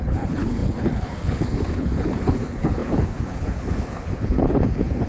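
Wind buffeting the microphone in irregular gusts, over the engines of jet skis running out on the lake.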